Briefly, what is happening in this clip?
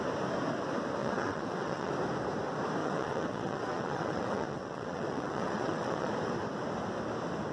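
Steady rushing of a waterfall and of water pouring over a small stone weir below it.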